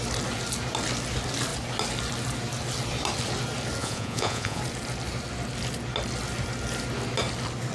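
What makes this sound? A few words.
spoon stirring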